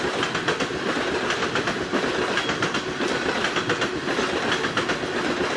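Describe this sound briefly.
Loaded coal cars of a long freight train rolling past at speed: a steady rumble of wheels on rail with a rapid clickety-clack of wheels passing over the track.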